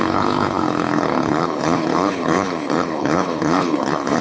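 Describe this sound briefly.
Chainsaw fitted with a 24-inch bar and full-comp .325 chain, running and cutting into a log.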